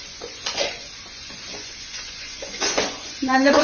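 Chopped onion and green chilli sizzling in oil in an aluminium kadai, stirred and scraped with a perforated metal spoon: a steady frying hiss with a few scrapes of metal on the pan.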